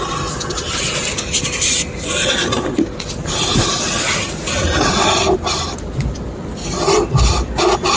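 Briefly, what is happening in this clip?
Black felt-tip marker scratching across paper in short, irregular strokes as it outlines a paper cut-out on a paper-covered box. Two soft knocks are heard.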